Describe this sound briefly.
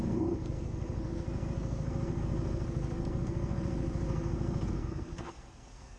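Motorcycle engine running while ridden.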